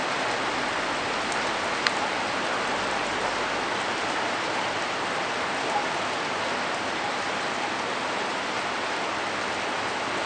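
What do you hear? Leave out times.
Heavy rain falling steadily as an even hiss, with a few sharp ticks now and then.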